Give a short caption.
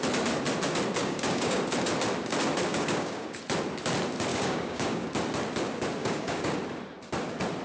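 A batteria, a long chain of street firecrackers, going off in a dense, rapid, continuous run of bangs, with a few brief lulls.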